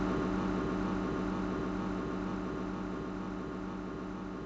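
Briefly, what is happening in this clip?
Microwave oven running: a steady low electrical hum that slowly fades away.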